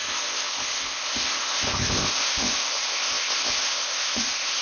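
Seaweed stems stir-frying with onion in a nonstick wok: a steady sizzle, with a few light taps and scrapes of a wooden spatula and spoon as they toss the food.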